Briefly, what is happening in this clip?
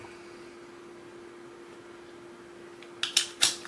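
Hard plastic clicks and knocks of a three-pin mains plug being wiggled and worked in an old, dirty wall socket.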